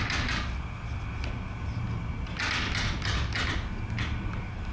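Short hissing bursts in two quick runs of three or four from a corded handheld power tool worked along the metal door header of a box truck, over a steady low rumble.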